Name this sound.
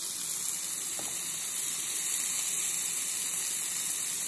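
sizzling meat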